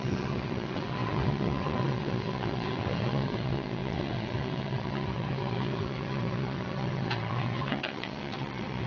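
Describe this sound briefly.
JCB 3DX backhoe loader's diesel engine running steadily while the backhoe digs stony soil.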